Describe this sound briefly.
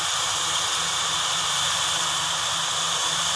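Crawler bulldozer's diesel engine running steadily as it pushes earth, mixed with a working excavator. A high whine sits over the engine and rises a little in pitch late on.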